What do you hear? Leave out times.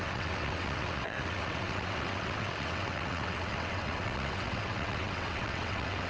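Steady engine running at idle, a constant drone with a low hum that does not change.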